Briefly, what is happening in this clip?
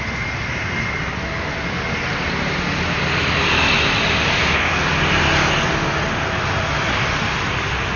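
Road traffic going by.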